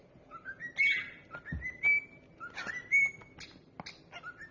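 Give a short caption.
Cockatiel whistling short chirpy phrases over and over, each sliding up and down in pitch, with sharp clicks in between.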